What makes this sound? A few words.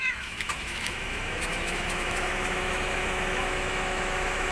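vehicle engine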